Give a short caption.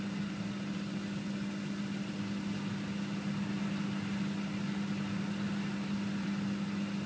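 A steady low machine hum with no change in pitch or loudness.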